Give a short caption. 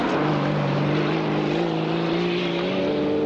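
Off-road race car engines running hard on a dirt track, their pitch climbing and falling again and again as they rev up and back off.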